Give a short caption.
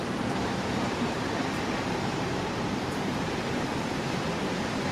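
Steady rush-hour road traffic noise from a busy city avenue.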